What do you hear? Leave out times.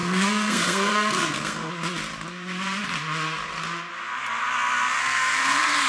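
Rally cars driven flat out on a tarmac special stage, one after another: engines revving high and falling away through quick gear changes.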